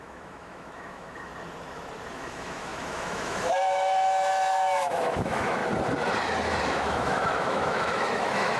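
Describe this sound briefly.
Steam locomotive LNER A1 Pacific 60163 Tornado running at speed, its rumble growing louder as it nears.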